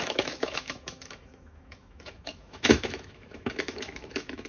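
Hard plastic toy parts being handled, making a run of light clicks and rattles, with a sharper knock at the start and another about three seconds in.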